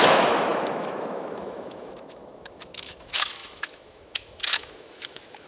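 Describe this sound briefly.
Pump-action 12 gauge shotgun firing seven shots, five in quick succession.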